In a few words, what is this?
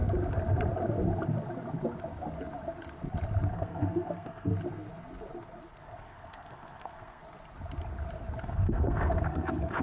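scuba bubbles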